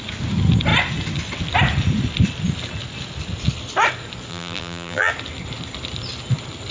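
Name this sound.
rooster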